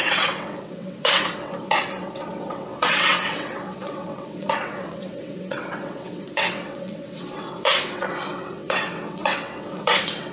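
Metal tongs clinking and scraping against a stainless steel skillet as fried pork chops are turned and coated in thick sauce. About ten sharp clinks come at irregular intervals, with softer scraping and stirring between them, over a low steady hum.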